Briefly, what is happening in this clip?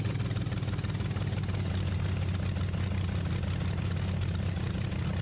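Supercharged V8 of a front-engine dragster, running through open zoomie headers.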